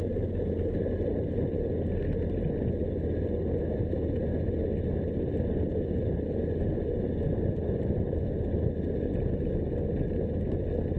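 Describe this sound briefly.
Wind rumbling on the microphone of a bicycle-mounted camera at riding speed, with road noise from the tyres.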